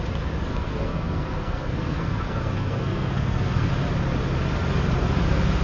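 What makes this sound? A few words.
vehicle engine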